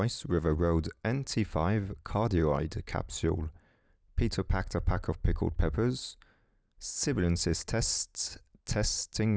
Speech > Solo speech
250728 Rode NT5 with pop filter speech test
Subject : Testing 3 microphones in my reverbery room (Sennheiser MKE-600, NT5 cardioid and omni capsule). At night with my house-mate sleeping and maybe a little ill so my voice isn't probably in it's best shape but tada. Date YMD : 2025 July 28 Location : Albi France. Rode NT5 Cardioid with a pop filter infront Weather : Processing : Trimmed and normalised in Audacity. Notes : Speaking in a corner, into a clothes closet (to minimise the reverb by absorbing it with the clothes and shield it from the room via the doors.).
microphone-test, hardware-testing, NT5, Male, pop-filter, voice, NT5-c, gear-testing, Rode, Cardioid, test